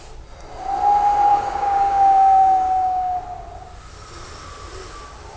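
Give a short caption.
Throat (overtone) singing.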